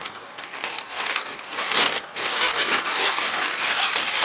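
Plastic zip-top bag crinkling as it is handled and shaken, tossing cut potatoes, carrots and onions in olive oil inside. Faint at first, it grows louder and busier about a second in.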